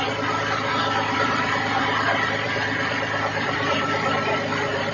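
River ferry's engine running steadily, an even hum that neither rises nor falls.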